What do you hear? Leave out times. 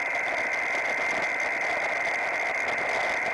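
Motorcycle riding at steady road speed, heard from a camera mounted behind its windscreen: continuous engine and wind noise with a constant high-pitched tone running through it.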